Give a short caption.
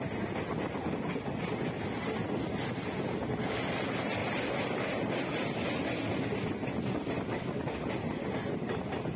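DEMU train running along the track, heard from on board as a steady rushing noise with wind buffeting the microphone.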